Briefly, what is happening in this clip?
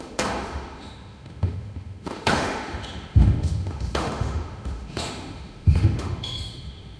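A squash rally on a glass court.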